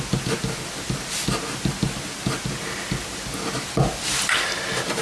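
Pen writing on a sheet of paper on a table: a run of small scratches and taps from the pen strokes, with one sharper knock about four seconds in.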